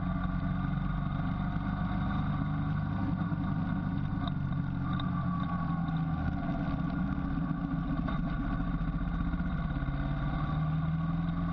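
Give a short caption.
Motorcycle engine running steadily while under way, heard from on board the bike, its pitch slowly rising and falling with the revs.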